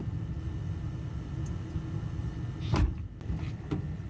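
A vehicle engine idles with a steady low rumble. One loud thump comes about three seconds in, with a few lighter clicks around it.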